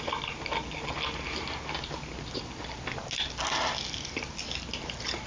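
A man biting into and chewing a fried chicken wing close to the microphone: faint wet mouth sounds and small clicks, with one louder bite about three and a half seconds in.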